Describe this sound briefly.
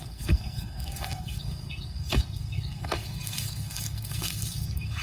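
A digging tool chopping into soil around the roots of a young toothbrush tree: three sharp strikes.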